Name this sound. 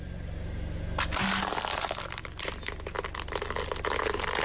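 car tyre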